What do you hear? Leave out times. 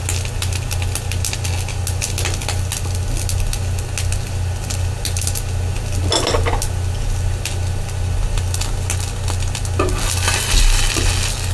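Rice balls sizzling and crackling on a hot electric skillet, with a steady low electrical hum underneath.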